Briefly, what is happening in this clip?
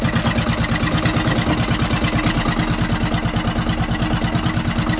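Small fishing-boat engine running steadily with an even, rapid pulse.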